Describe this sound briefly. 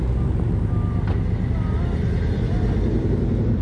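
Steady low rumble of hot rod and street rod engines as the cars drive out, with faint voices in the background.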